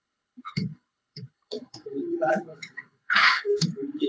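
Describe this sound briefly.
Writing on the glass of an interactive touchscreen board: irregular light clicks and taps, with a few short scratchy strokes.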